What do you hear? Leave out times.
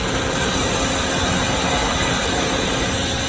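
Steady hum and whine of running shop machinery, with fixed tones under an even noise.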